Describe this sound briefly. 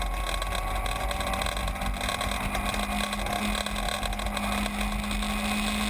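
Caterham 7 race car engine heard from the cockpit at racing revs.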